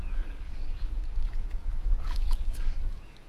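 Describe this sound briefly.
Shallow river water splashing as a hooked rainbow trout thrashes and is grabbed by hand, with a few sharp splashes over a low steady rumble.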